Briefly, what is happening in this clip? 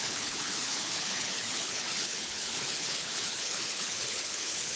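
Waterfall and a rocky mountain stream: loud, steady rushing of falling and tumbling water.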